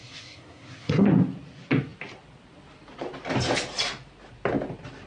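Knocks and clunks of things being handled in a drone's foam-lined hard-shell carrying case, with a louder thump about a second in and a scraping rustle around four seconds in.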